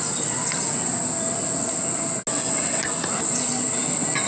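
Insects trilling outdoors: a steady, high-pitched continuous drone, broken by a brief gap about two and a half seconds in, with a single click near three seconds.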